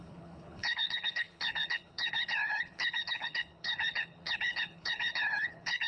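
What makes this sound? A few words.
cockatiel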